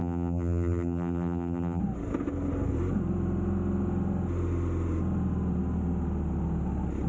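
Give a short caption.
Motorcycle engine running at road speed. Its note dips and climbs again a few times as the bike changes speed or gear, over a steady rush of noise.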